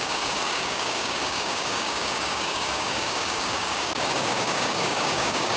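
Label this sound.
flowing water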